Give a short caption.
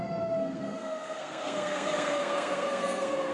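Fire engine siren wailing.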